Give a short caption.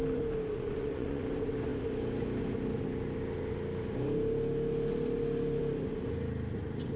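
Polaris RZR XP 1000 side-by-side's parallel-twin engine crawling over rock.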